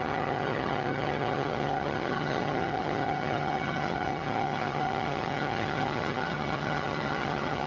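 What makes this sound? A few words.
train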